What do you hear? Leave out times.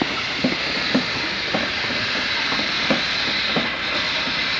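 Hand-pumped backpack sprayer spraying pesticide.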